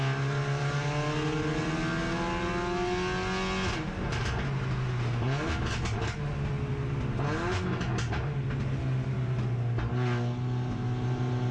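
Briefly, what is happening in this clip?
Mercedes-AMG CLA45 race car's turbocharged four-cylinder engine heard from onboard at racing speed. The pitch climbs repeatedly as it revs up through the gears and drops back several times on shifts and braking.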